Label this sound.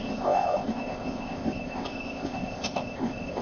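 machine whir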